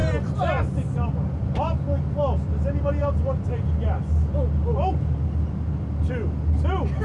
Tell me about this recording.
Yelling tour on the bus, bouncing across the Mojave sand